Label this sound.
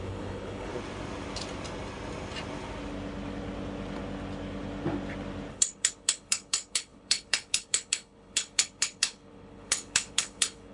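arc welding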